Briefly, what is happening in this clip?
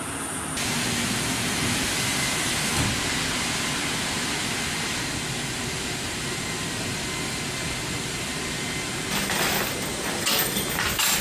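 Steel tie-down chains clinking and clanking as a vehicle is chained to an aircraft's cargo floor.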